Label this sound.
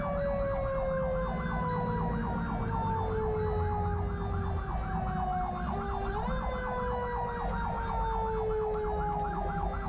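siren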